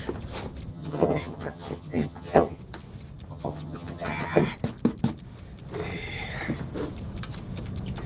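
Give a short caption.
A person moving about and settling into an armchair: scattered knocks, rustling and creaks.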